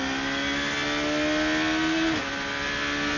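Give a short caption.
Radical open-cockpit race car's engine at high revs, heard from the cockpit.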